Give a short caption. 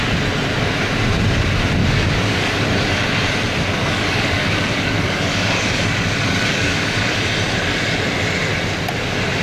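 Intercity passenger train of coaches rolling past, with steady wheel-on-rail noise.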